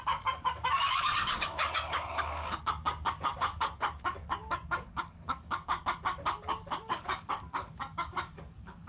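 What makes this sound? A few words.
chicken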